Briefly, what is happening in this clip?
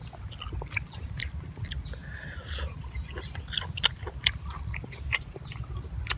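Close-up eating sounds of a person chewing grilled sausage with the mouth open.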